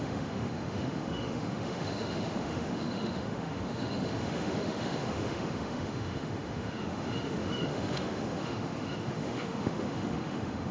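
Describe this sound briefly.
Seaside ambience: a steady wash of surf and wind.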